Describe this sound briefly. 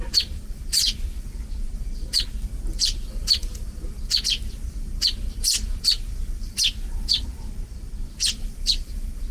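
Eurasian tree sparrows chirping.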